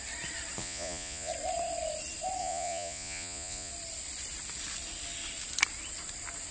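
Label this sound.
bird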